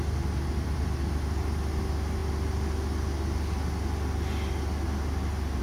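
Diesel engines of a LeeBoy asphalt paver and a dump truck running together, a steady low drone with a faint even whine that fades out about halfway, while the truck's bed tips up to feed asphalt into the paver.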